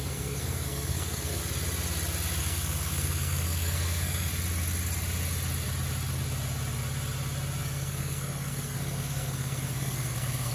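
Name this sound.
motorcycle engine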